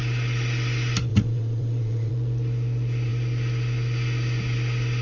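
A steady low electrical hum with a faint hiss above it, and a single small click about a second in.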